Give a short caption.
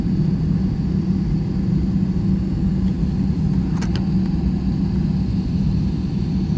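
Jet airliner cabin noise on the ground: the engines run with a steady low hum and rumble.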